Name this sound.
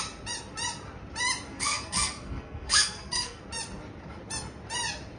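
dog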